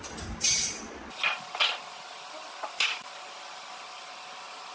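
Rough wooden planks being shifted by hand on a concrete floor: a short scrape, then three sharp wooden knocks as boards are knocked together and set down.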